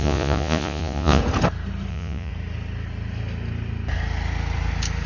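Pickup truck with a snowplow blade pushing snow, its engine running under noisy scraping with a few sharp knocks. About one and a half seconds in, this changes abruptly to a steady low engine hum.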